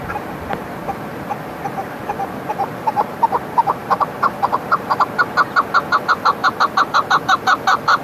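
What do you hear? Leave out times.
Chukar partridge calling.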